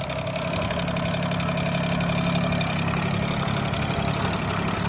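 Solis 26 compact tractor's three-cylinder Mitsubishi diesel running steadily at low revs as the tractor is driven slowly.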